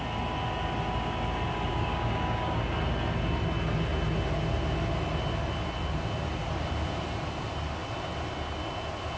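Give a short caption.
MTH model freight train rolling along its garden track.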